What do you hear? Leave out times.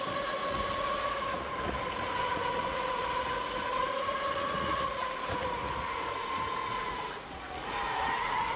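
Ecomobl M24 Pro electric skateboard cruising on asphalt: a steady motor whine over the rumble of its pneumatic tyres.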